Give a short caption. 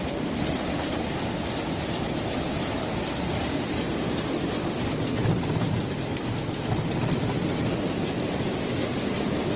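Rapier weaving looms running, a steady dense fast mechanical clatter.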